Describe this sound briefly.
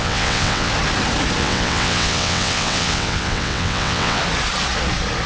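Truck engine running under load, heard from inside the cab, as the truck backs through a mud hole, over a steady rushing hiss of tires churning mud and water.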